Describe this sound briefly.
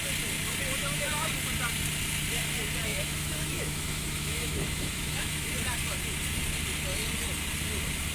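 A boat's engine running steadily with a low drone, under the hiss of fire hoses spraying water onto a burning tugboat.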